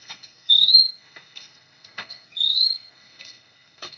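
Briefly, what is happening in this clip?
A bird calling.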